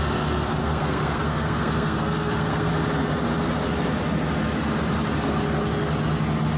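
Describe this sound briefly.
Engine of a heavy vehicle running steadily close by.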